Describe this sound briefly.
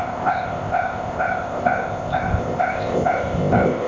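JR West KiHa 120 two-car diesel railcar approaching and passing.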